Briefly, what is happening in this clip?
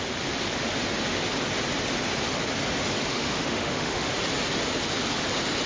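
Steady rushing of river current, an even wash of water noise.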